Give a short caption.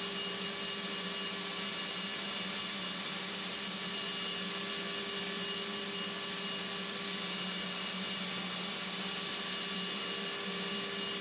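OKK HM-800S horizontal machining center spindle turning a small cutting tool into a metal workpiece. It makes a steady, unchanging machining whine: several constant tones over a hiss.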